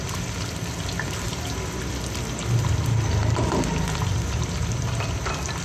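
Sliced onions and whole spices frying in hot ghee in a wok: a steady sizzle, with a brief louder stretch and a few clicks about two and a half to three and a half seconds in.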